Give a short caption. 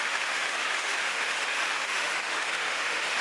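A church congregation applauding steadily, many hands clapping at once.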